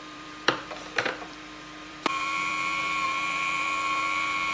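Scoopy ice electric ice-cream maker running with a steady hum while churning ice-cream mix; two short knocks about half a second in, then a sharp click as its lid shuts, after which a louder, steady motor whine takes over.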